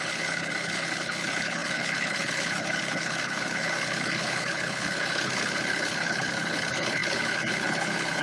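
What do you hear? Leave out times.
International Harvester TD-18 crawler tractor's six-cylinder diesel engine running steadily, freshly started in the cold.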